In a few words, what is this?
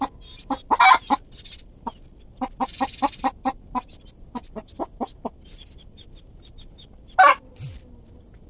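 chicken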